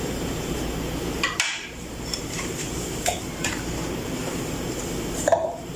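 A knife chopping bread slices on a plastic tray, and bread pieces going into a plastic blender jar: scattered light clicks and knocks, loudest about five and a half seconds in, over a steady low hum.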